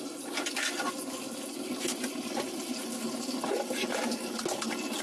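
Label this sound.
water tap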